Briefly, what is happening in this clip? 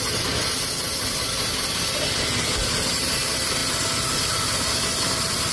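Sawmill band saw running with a steady high hiss as it saws koroi timber.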